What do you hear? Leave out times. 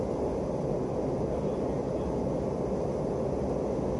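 Steady airliner cabin noise in flight: the even roar of the jet engines and airflow heard from a window seat inside the passenger cabin, strongest in the low-middle range with a deep rumble beneath.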